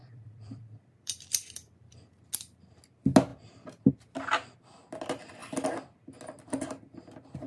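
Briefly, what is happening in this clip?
Pistol parts and small hex-key tools handled on a towel-covered table.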